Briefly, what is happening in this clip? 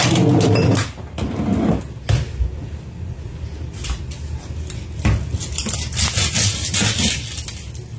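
Kitchen work at a counter: utensils and dishes clinking and knocking, with scraping and rustling, as a sandwich is put together.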